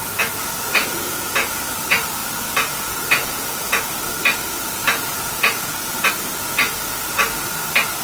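Steady, even ticking, a little under two ticks a second, over a faint steady high-pitched hum.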